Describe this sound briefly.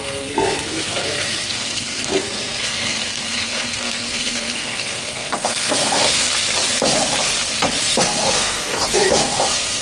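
Onion, green capsicum and garlic stir-frying in hot oil in a wok: a steady sizzle, with a steel ladle scraping and clanking against the wok over and over.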